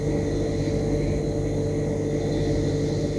Soundscapes > Indoors
My refrigerator (Mijn Koelkast)
quiet Sound of my refrigerator.
home, Kitchen, refrigerator